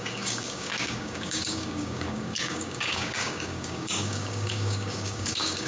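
Eating sounds from a seafood boil: chewing and wet squishing of crab with scattered sharp clicks and crackles as shell is picked apart.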